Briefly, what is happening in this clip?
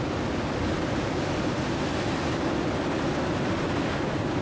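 Ocean surf washing and breaking among rocky coves and outcrops: a steady rush of water that swells a few times as waves come in.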